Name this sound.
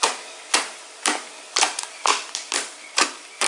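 slime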